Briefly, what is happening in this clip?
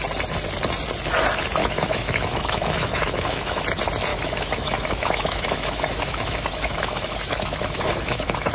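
Thick butter chicken gravy bubbling and popping in a pan while a spatula stirs it.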